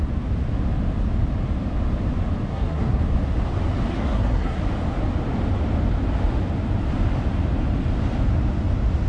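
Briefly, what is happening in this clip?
Heavy surf from a cyclone swell, breaking continuously as a dense, steady wash of noise, with wind rumbling on the microphone.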